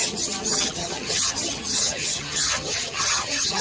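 A young elephant's wet hide being scrubbed at bath time, a steady rhythmic rubbing at about three strokes a second, with faint voices underneath.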